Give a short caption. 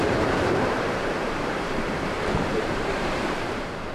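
Surf washing onto a sandy beach: a steady rush of waves with no break.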